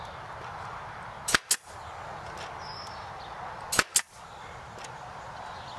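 Pneumatic stapler firing staples through wire mesh into a wooden frame. Each shot is a sharp double crack, about every two and a half seconds: twice, with a third at the very end.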